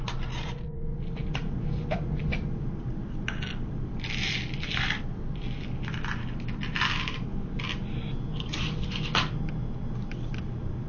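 Pills rattling in a plastic prescription bottle as they are shaken out into a hand: scattered clicks and three short rattles, over a steady low hum.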